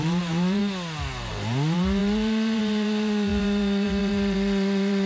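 Stihl two-stroke chainsaw revved up and down a few times, dropping briefly about one and a half seconds in, then held at a steady high pitch while the bar cuts into a log.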